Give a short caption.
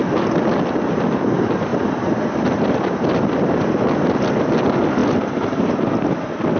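Moving tram running along its rails: a steady rumble mixed with wind buffeting the microphone, with scattered clicks and rattles.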